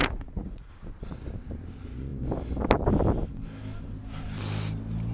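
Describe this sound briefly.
Wind buffeting the microphone of a camera on a moving bicycle.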